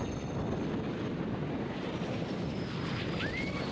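Aircraft engine noise: a steady rumble with a faint high whine that slowly falls in pitch, and a short rising chirp about three and a half seconds in.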